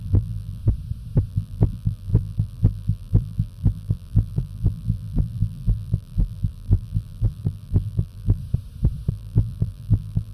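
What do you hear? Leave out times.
Fast human heartbeat.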